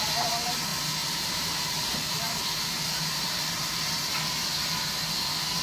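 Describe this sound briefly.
Large band sawmill running steadily: a constant hiss over a low hum.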